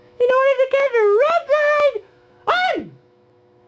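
A man yelling loudly at a high pitch, several drawn-out cries, the last one sliding down in pitch, to raise his voice enough to trigger a sound-activated light.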